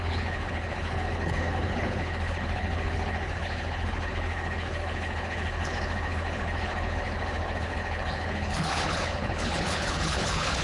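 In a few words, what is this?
garbage truck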